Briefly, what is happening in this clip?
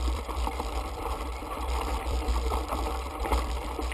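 Mountain bike riding over a rocky dirt trail, heard through a bike- or rider-mounted action camera: a steady wind rumble on the microphone, with rattling and frequent sharp knocks as the tyres hit stones and the bike shakes over the rough ground.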